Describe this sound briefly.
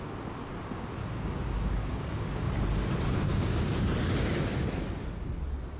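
Sea surf breaking on the shore.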